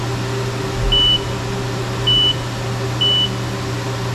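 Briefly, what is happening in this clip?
Haas VF2 SS CNC vertical mill running an automatic probing cycle.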